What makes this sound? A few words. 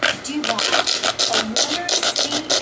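serrated knife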